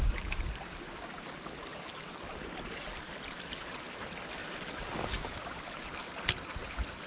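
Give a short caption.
Steady rush of flowing river water.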